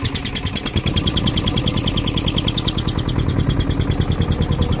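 Fishing boat's engine running steadily with a rapid, even thudding beat.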